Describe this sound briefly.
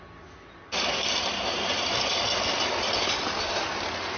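Toy train set running on its plastic track.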